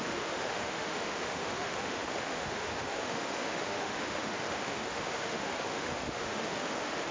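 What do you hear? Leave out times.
Waterfall and the rocky white-water cascade below it rushing steadily, a constant hiss of falling and tumbling water.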